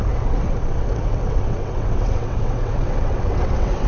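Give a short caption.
Wind buffeting the camera microphone of a SYM 110 motorcycle under way, with engine and road noise beneath it. The noise is loud and steady.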